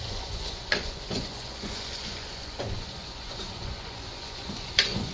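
Wooden spoon stirring an onion and pepper sauce in a pan, knocking against the pan a few times, over a faint sizzle.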